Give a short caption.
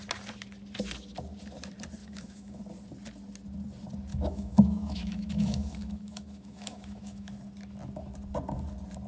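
Paper being handled, rustling and creased as gloved hands fold and smooth it flat.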